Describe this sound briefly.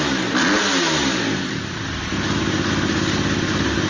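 Husqvarna FE 366 single-cylinder four-stroke dirt bike engine running on a dyno and being revved, first in rapid short throttle blips.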